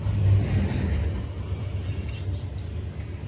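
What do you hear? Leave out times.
Freight train of CSX coal cars rolling past close by: a steady low rumble of steel wheels on rail.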